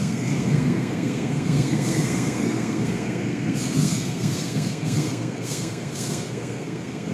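Automatic car wash tunnel equipment running: a steady mechanical rumble with repeated short bursts of hiss.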